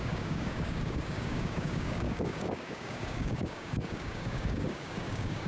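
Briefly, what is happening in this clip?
Car driving at a steady pace, its engine hum and wind and road noise heard from inside the cabin.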